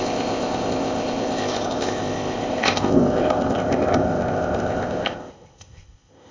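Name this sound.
drill press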